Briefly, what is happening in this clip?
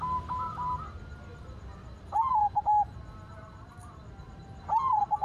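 Zebra dove (perkutut) singing.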